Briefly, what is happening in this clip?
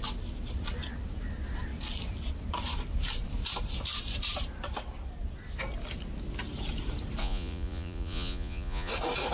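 A green bamboo pole being sawn through by hand.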